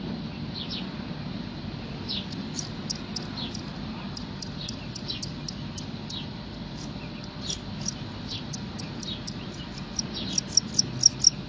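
Male fighting cricket chirping: short, sharp, high-pitched chirps, sparse at first, then coming faster and louder in the last couple of seconds.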